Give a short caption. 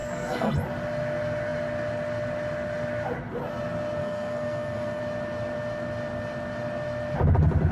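Haas TL-1 CNC lathe running, its spindle turning brass stock under a gang tool.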